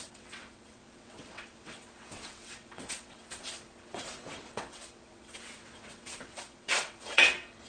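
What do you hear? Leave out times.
Scattered clanks, knocks and scrapes of steel tubing and hand tools being handled on a steel welding table.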